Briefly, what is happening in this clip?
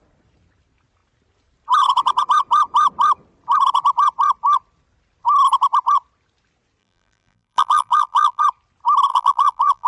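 Zebra dove calling.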